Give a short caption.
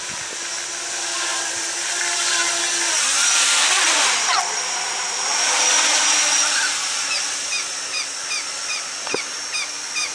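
Home-built brushless quadcopter in flight, its motors and propellers giving a steady high whine whose pitch drifts up and down as the throttle changes.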